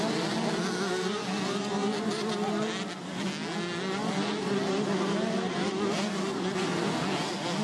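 A pack of motocross bikes riding together, many engines at once revving, their pitches wavering up and down over one another as the riders work through a turn.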